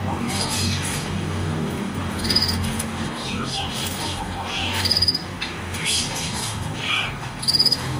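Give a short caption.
Wing flapping, rustling and scuffling of a young barred plaintive cuckoo in a bamboo cage as it catches and eats crickets.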